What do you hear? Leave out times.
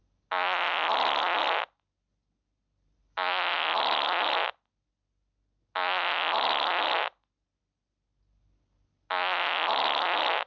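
A series of about a dozen farts separated by short silences. The first three are long and alike.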